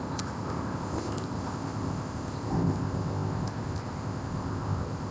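Steady riverside ambience: an even rush of flowing water and outdoor noise, with a low steady hum joining about one and a half seconds in and a few faint high clicks and chirps.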